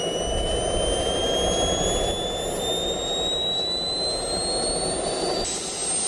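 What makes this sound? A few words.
jet engine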